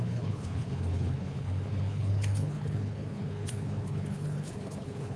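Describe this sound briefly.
Hands handling copper winding wire and insulation paper on an electric motor stator, with a few light clicks, over a steady low hum.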